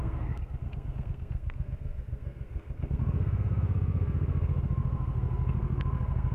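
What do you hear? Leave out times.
Honda Shadow VT1100C's V-twin engine on the move.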